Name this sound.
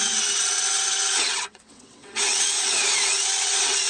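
power drill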